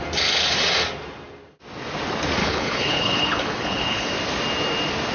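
Pneumatic hand tool on an assembly line giving a short loud hiss of air, under a second long. Then steady assembly-plant machinery noise with a thin high tone held for about two seconds.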